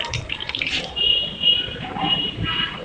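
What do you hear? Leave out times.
Water trickling and dripping into a plastic bowl as grated potatoes are wrung out in a cloth, coming in irregular spurts.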